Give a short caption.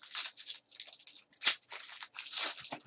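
A foil trading-card pack wrapper being torn open and crinkled by hand.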